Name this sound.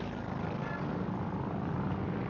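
motorcycle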